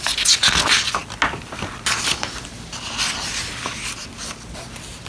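Pages of a picture book being turned and smoothed flat by hand: faint paper rustles and rubbing in a series of short bursts.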